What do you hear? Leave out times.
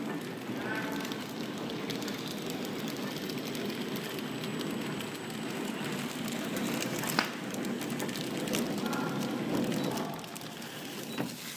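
Horizontal flow-wrap packing machine running: a steady mechanical clatter from its drive, conveyor and sealing and cutting jaws, with a few sharp clicks.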